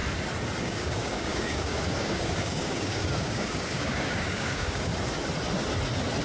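Steady wind noise on the microphone mixed with beach surf, with indistinct voices in the background.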